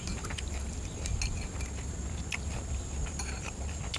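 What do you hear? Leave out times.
Close-up chewing and biting on sausages, with scattered short wet clicks and smacks of the mouth. A steady high-pitched whine and a low rumble run underneath.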